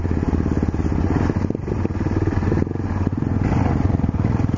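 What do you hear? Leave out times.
Yamaha XT 660Z Ténéré's single-cylinder four-stroke engine running steadily while riding on a dirt road, its pitch dropping and rising a few times, with scattered short knocks.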